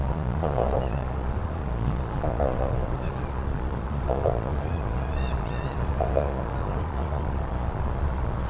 Soundscapes > Urban
AMBSea-Summer Under the Perdido Pass Bridge, passing traffic, sea gulls, wind, morning QCF Gulf Shores Alabama Zoom H1n
Underneath the bridge at Perdido Pass, Alabama Gulf Coast. Overhead traffic, wind, gulls. Beach nearby
beach, bridge, seagulls, traffic, wind